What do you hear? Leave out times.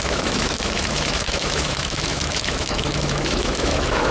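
A steady low rumbling noise with many scattered crackles and a few soft swells, like a dark ambient sound bed.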